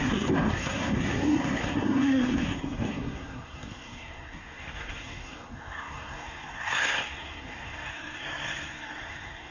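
Traxxas E-Revo brushless RC truck running on loose dirt, its motor whine and tyre noise loudest at first, then fading about three and a half seconds in as it drives away. A brief louder burst comes about six and a half seconds in.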